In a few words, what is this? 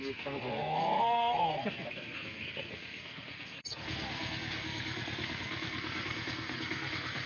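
rooster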